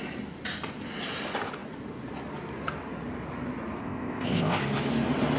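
Small clicks and rustling of hands handling a foam model plane and its receiver wiring. About four seconds in, a steady low hum comes in and grows louder.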